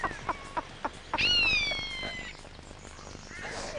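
Laughter, then, about one and a half seconds in, one long falling mewing call of a common buzzard, played from a recording.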